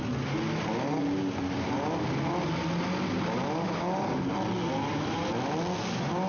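Several four-cylinder demolition derby cars' engines revving at once, their overlapping pitches rising and falling as the cars drive and ram one another.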